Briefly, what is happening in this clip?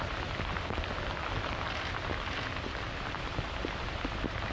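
Steady rain falling, with scattered sharp ticks of drops landing close by and a steady low rumble underneath.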